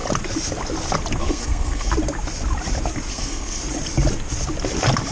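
Water lapping at the bank, with wind rumbling on the microphone and a few small knocks of fishing tackle, the sharpest about four seconds in.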